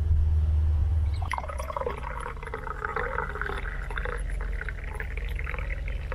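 Tea poured from a stainless-steel vacuum flask into a ceramic mug: a steady pouring stream that starts about one and a half seconds in and stops just before the end. A low rumble comes before it.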